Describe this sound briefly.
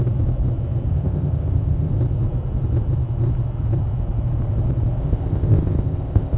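Steady low rumble of wind and surf picked up by an outdoor shoreline webcam's microphone.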